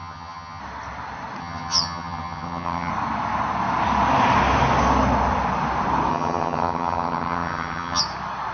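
Two short, sharp chaffinch calls, one about one and a half seconds in and one near the end, over a low rushing noise that swells and fades, loudest about halfway through.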